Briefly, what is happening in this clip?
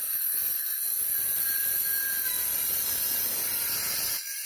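Black+Decker 20-volt cordless circular saw running and cutting through a clamped wooden board, a steady high-pitched whine over the cutting noise.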